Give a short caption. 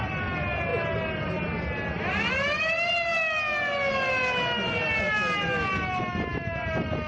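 Siren of a 1960 Italian ambulance wailing.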